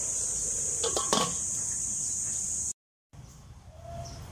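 A steady high-pitched hiss with a brief knock a little over a second in; the sound cuts off suddenly about three seconds in, leaving only faint background.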